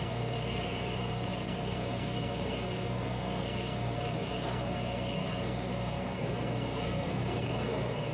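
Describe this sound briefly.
Steady hum of woodworking machinery running, holding a few fixed tones.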